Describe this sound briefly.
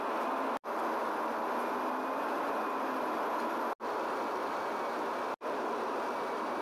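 Airliner cabin noise from a window seat on approach.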